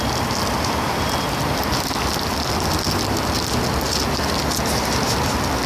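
Steady low rumble of city traffic, with scattered faint crackling ticks over it.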